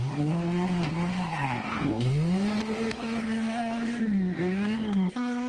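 Rally car engines at high revs, their pitch swinging up and down with throttle lifts and gear changes as a Peugeot 206 rally car slides on loose gravel. About five seconds in, a sharp click, and then a Mitsubishi Lancer Evolution's engine runs on at high, steady revs.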